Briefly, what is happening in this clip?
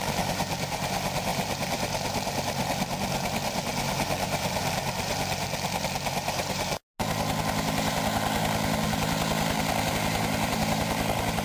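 Bell UH-1 Iroquois helicopter running on the ground with its main rotor turning: a steady turbine whine over a rapid thumping beat from the two-blade rotor.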